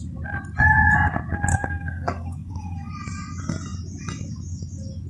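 A rooster crowing once, about half a second in, a held call lasting around a second and a half; fainter bird calls follow a couple of seconds later.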